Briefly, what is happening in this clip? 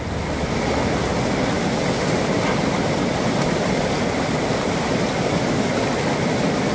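Steady rush of a stream flowing over rocks, an even hiss of water with no break.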